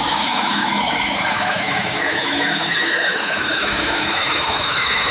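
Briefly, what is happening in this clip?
Loud, steady machinery noise with no clear pitch.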